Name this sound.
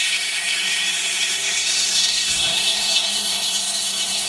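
CNC router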